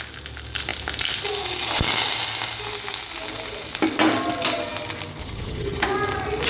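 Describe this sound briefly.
A hot coconut-oil tempering of mustard seeds, dried red chillies and curry leaves poured into buttermilk curry, sizzling and crackling.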